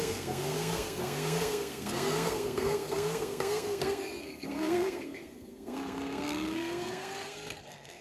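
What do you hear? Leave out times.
Performance saloon car's engine revved hard as it pulls away.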